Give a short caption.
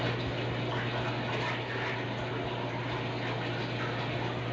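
Top-loading automatic washing machine filling its tub with water.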